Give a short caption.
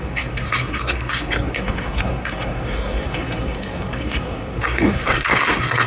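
Dry leaf litter and twigs crackling and crunching under animals' feet.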